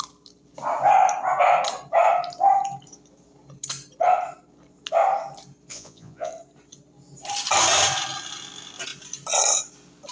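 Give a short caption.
A person eating close to the microphone: chewing and mouth noises, with a fork clicking and scraping on a glass plate.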